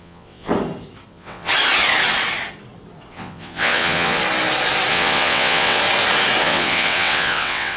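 Electric hammer drill with a masonry bit boring into a plaster wall: two short bursts of running, then a steady run of about four and a half seconds that winds down near the end.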